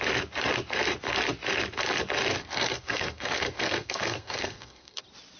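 Handheld pocket chainsaw, a toothed chain pulled back and forth by its handles, rasping through the trunk of a dead tree in quick strokes of about three a second, stopping about four and a half seconds in.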